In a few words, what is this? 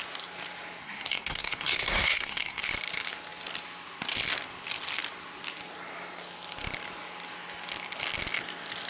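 coins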